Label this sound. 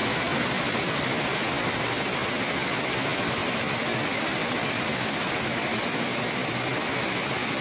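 rain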